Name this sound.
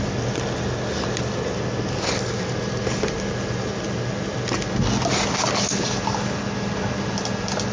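clicks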